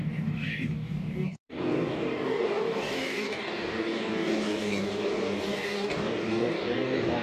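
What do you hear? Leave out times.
Race car engines running on the circuit as a steady drone under crowd chatter.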